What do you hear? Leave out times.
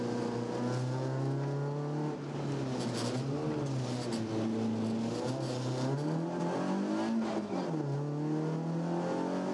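Nissan Micra rally car's four-cylinder engine, heard from inside the cabin, driven hard on a stage.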